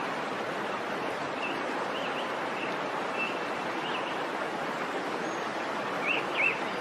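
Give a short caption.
River water rushing steadily.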